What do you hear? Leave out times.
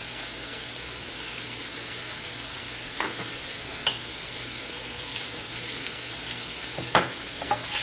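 Ground veal and onion sizzling steadily in a stainless steel frying pan.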